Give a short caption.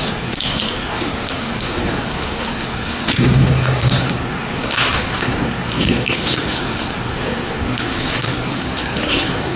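Small wet squishes and clicks of a raw frog's skin being peeled off by hand.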